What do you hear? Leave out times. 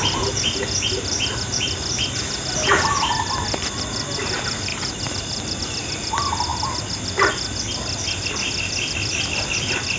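Forest ambience of insects and birds.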